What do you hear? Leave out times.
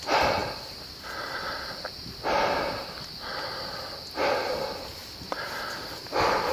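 Heavy breathing of a hiker close to the microphone from exertion on a steep trail.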